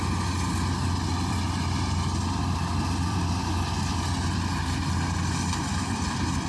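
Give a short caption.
Kubota DC-95 combine harvester working through ripe rice, its diesel engine and threshing machinery running at a steady, constant low hum.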